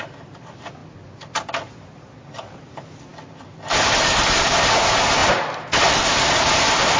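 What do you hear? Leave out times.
Cordless impact driver hammering in three long bursts.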